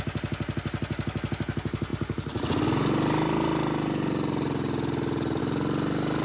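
Classic motorcycle engine idling with an even, distinct beat, then revving up suddenly about two seconds in as the bike pulls away. It runs louder under way, its pitch dipping and then rising again, with wind hiss on the microphone.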